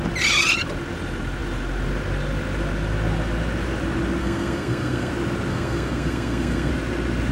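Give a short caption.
Car engine running at low speed in slow town traffic.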